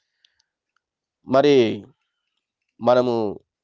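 Speech only: a man preaching in Telugu, two short phrases with dead silence before and between them.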